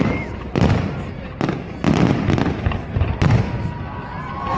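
Aerial fireworks shells bursting overhead: a quick, uneven run of sharp bangs, about six in five seconds, each trailing off briefly.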